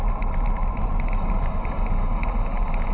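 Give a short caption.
Steady wind rushing over the microphone of a bike-mounted camera on a fast bicycle descent, together with rumble from tyres on asphalt. Scattered small clicks and rattles run through it.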